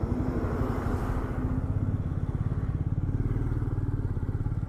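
Motorcycle engine running steadily under way, heard close from the riding position as an even train of firing pulses. About a second in, an oncoming truck passing adds a brief swell of noise.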